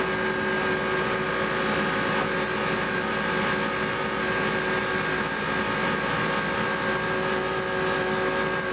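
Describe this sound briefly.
Miniature railway locomotive's engine running steadily under way, heard from the cab.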